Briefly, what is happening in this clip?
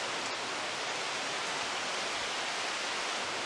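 Floodwater of a swollen creek rushing and churning past a concrete bridge pier: a steady, unbroken rush of turbulent water.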